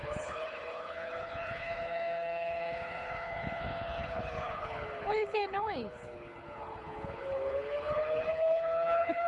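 Outdoor civil-defence warning siren wailing on one sustained pitch during its routine monthly test. Its pitch and volume sag a little about six seconds in, then swell back up.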